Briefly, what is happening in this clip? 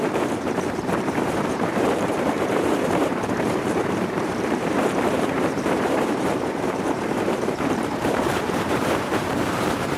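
Wind rushing over a microphone held out of the window of an HST (InterCity 125) train running at speed, mixed with the steady rumble of the train on the rails.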